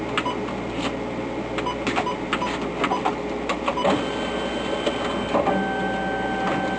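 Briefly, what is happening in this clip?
Fax machine receiving and printing a page.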